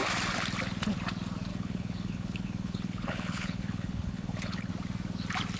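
A few brief splashes of water over a steady low hum.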